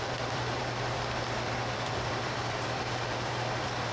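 A steady background hum and hiss, with a sharp click at the very start and a few faint plastic clicks as the pieces of a 2x2 puzzle cube are handled and fitted together.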